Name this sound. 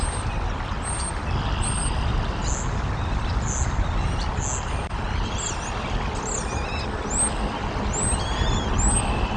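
birds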